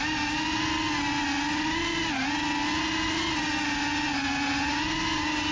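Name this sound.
drone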